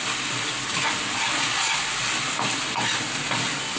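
Wooden spatula stirring thick white pumpkin (ash gourd) halwa in a non-stick kadai: the freshly added ghee sizzles steadily, with a few sharp scrapes and taps of the spatula against the pan. The halwa is in its last stage of cooking.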